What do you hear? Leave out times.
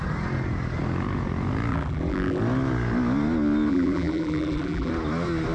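Enduro motorcycle engine running under way.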